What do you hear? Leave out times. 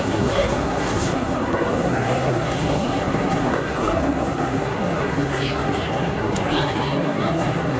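Diesel railcar heard from inside the cabin, under way: the engine pulls with steady rail noise.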